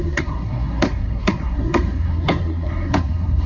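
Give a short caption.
Knife chopping through tuna flesh into a wooden log chopping block.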